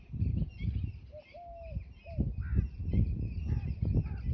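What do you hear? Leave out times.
Outdoor birdsong: a chorus of small birds chirping continuously.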